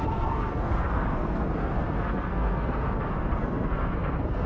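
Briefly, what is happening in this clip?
Steady, loud rushing noise with a deep rumble underneath: wind on the microphone and traffic while riding an e-bike.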